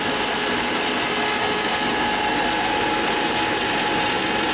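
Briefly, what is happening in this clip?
Wooden BBQ stick sharpening machine running steadily: a motor hum under the whir of the cutter grinding points onto the sticks.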